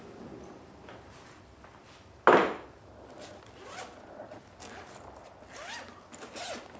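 A suitcase being handled: one sharp thud about two seconds in, then a run of small clicks and rasps from a zipper being worked.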